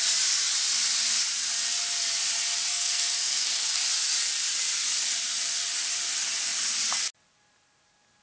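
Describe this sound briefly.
N-gauge model of the Kyushu Shinkansen new 800 series running on its track: a steady hissing rush with a faint, slightly wavering motor whine.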